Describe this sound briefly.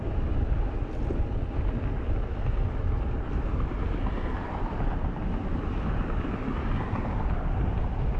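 Steady wind rushing over the microphone of a camera on a moving electric bike, with the bike's rolling noise underneath.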